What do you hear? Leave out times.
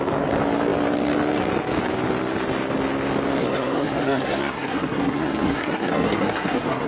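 Honda Super Cub's small four-stroke single-cylinder engine running hard on the road, its pitch rising and falling again and again as the throttle opens and closes through the bends.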